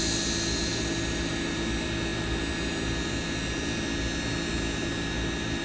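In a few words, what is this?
mechanical hum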